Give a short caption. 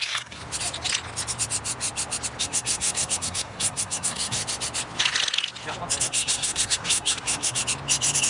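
Aerosol spray-paint can in use: short hissing sprays with a dense, rapid rattle from the can's mixing ball as it is shaken.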